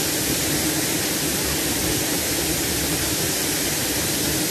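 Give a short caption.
Waterfall pouring over rocks into a pool: a steady, unbroken rush of falling water.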